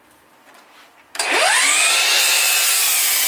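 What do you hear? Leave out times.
DeWalt FlexVolt cordless sliding miter saw starting up and cutting through a 2x6 pine board.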